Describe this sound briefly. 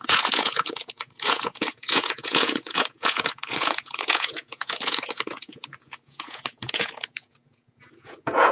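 Foil wrapper of an Upper Deck Premier hockey card pack crinkling and tearing as it is opened by hand.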